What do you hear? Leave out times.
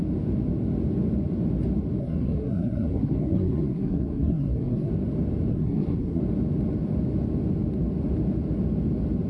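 Cabin noise of a jet airliner in flight, heard from a window seat: a steady low rumble of engines and airflow that holds unchanged throughout.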